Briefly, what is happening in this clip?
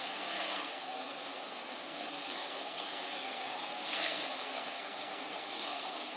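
Steady outdoor background hiss: a dense, even noise with no distinct sound standing out.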